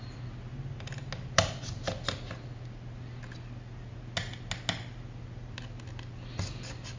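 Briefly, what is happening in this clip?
Light, scattered clicks and taps of fingers and small metal parts on an opened iPhone 6's display shield plate and connector area, over a steady low hum.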